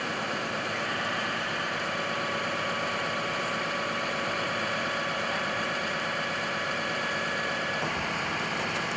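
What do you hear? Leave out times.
Truck engine idling steadily.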